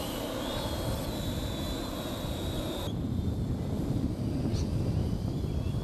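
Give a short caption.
Parrot AR.Drone quadcopter in flight: its electric rotors whine steadily, the pitch slowly rising and falling as it is steered about.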